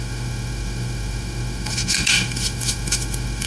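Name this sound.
eyeliner tube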